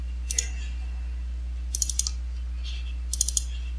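Computer mouse button clicks: a single click about half a second in, then quick groups of clicks around two seconds and three and a half seconds in, double-clicks opening folders in a file browser.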